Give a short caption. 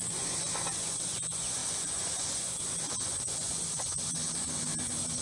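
Steady high-pitched drone of insects in the creekside woods.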